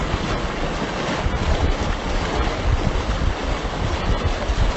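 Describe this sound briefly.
Wind buffeting a phone's microphone.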